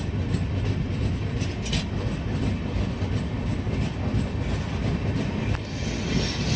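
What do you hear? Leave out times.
Express passenger train running along the track.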